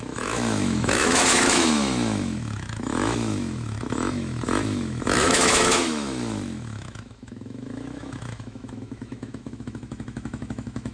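Suzuki DRZ400SM's single-cylinder four-stroke engine, fitted with an FCR41 carburettor and a Yoshimura exhaust, revved in about five throttle blips that rise and fall, then settling to a steady idle from about seven and a half seconds in.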